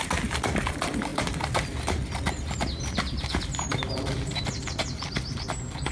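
Hooves of a bay gelding trotting on a hard, muddy track, about three strikes a second, growing fainter as the horse moves away until they die out about halfway through.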